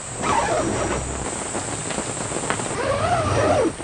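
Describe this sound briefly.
Steady hiss of heavy rain, over which a small dog whines in a few short cries that rise and fall in pitch.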